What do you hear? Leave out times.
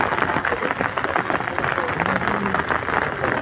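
Crackly outdoor field noise full of small clicks and rustles, with faint indistinct voices of people in the background.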